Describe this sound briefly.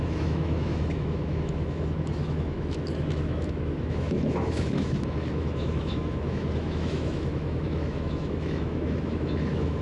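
Steady low drone of the party boat's engine running.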